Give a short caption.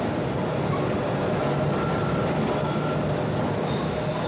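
Subway train running.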